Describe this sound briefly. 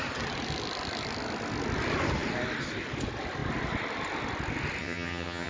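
Bicycle ridden with a Rohloff internal gear hub being pedalled, its gear whir lying under steady wind buffeting on the microphone.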